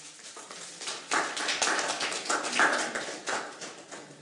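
Audience applauding: many hands clapping, swelling about a second in and dying away near the end.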